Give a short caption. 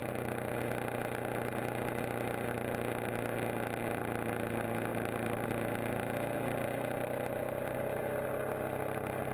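Motorcycle engine running at road speed, heard from a camera mounted on the bike itself.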